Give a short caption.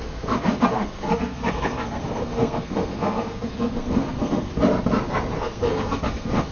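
Felt-tip ink pen scratching on paper in quick scribbling strokes, filling in shading.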